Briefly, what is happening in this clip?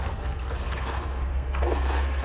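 Wind rumbling on the microphone, a steady low buffeting noise with scattered clicks and scuffs.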